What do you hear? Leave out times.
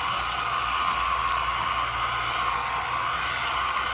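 WPL B16 6x6 RC truck's electric motor and gearbox whining steadily as it drives through muddy water.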